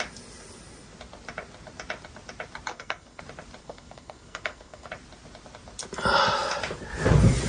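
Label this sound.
button clicks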